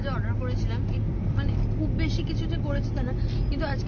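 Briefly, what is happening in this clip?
Steady low rumble of a car heard from inside its cabin, with voices and laughter over it.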